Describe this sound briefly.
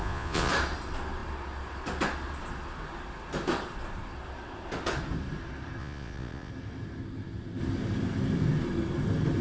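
Passenger train heard from its rear door.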